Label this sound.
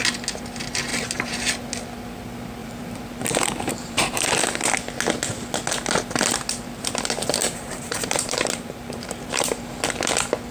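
plastic bag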